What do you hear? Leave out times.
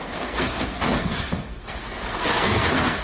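Scattered light knocks and handling noises while a metal cage is being cleaned out.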